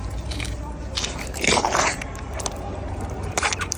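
Elephant biting into and crunching a raw carrot, with a few crunches. The loudest cluster comes about a second and a half to two seconds in.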